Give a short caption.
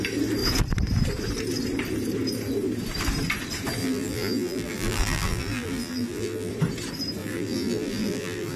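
Many domestic pigeons cooing steadily together, with a few short high chirps and occasional brief thumps.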